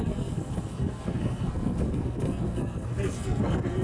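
Road and engine noise inside a moving car: a steady low rumble.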